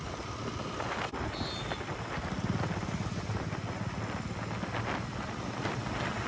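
Wind rushing over the microphone of a moving motorcycle, with the engine running steadily underneath.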